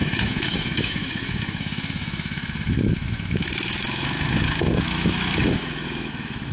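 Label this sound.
go-kart engine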